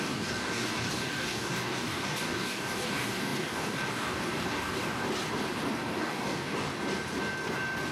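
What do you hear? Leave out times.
Norfolk Southern freight train cars rolling past at close range, wheels clacking over the rail joints with a steady high-pitched wheel squeal throughout.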